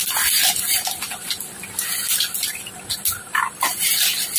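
Mustard seeds and dals frying in hot oil in an aluminium kadai, crackling with scattered, irregular sharp pops: the tempering stage of the dish.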